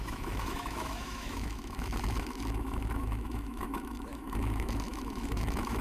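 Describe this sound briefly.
Wind buffeting the microphone of a camera on a bicycle riding fast down a bumpy dirt trail, with the rattle of the bike over the ground.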